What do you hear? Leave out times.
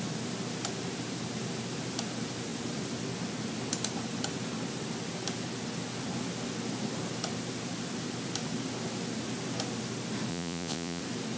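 About a dozen faint computer mouse button clicks at irregular intervals.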